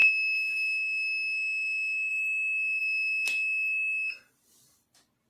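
Small round breadboard buzzer in an Arduino alcohol-detector circuit, sounding one steady high-pitched alarm tone. The MQ-3 sensor has sensed alcohol from a marker held to it. There is a faint click a little before the tone cuts off suddenly, about four seconds in.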